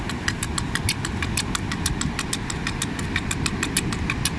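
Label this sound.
hand rattling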